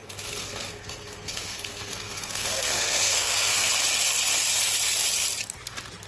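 Dry elbow macaroni poured into a pot of boiling water. Bubbling water with scattered ticks of pasta, then a louder hissing rush from about two and a half seconds in that stops just before the end.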